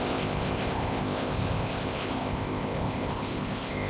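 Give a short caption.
Loaded autorack freight cars rolling past: a steady loud rumble and clatter of steel wheels on rail.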